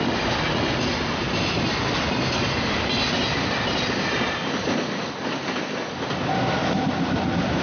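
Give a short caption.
Freight train running past, its wheels clattering over rail joints in a rapid, steady clickety-clack.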